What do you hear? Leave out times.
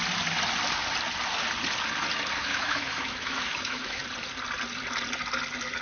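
Water pouring in a steady stream from a large plastic water cooler into a big metal cooking pot (degchi), splashing onto the pot's bottom.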